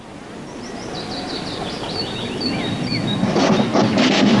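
Birds chirping over faint outdoor background as the sound fades in. About three and a half seconds in, a marching drum corps's snare drums start beating, getting louder toward the end.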